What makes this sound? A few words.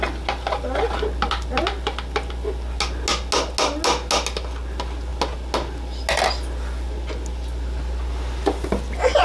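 stick blender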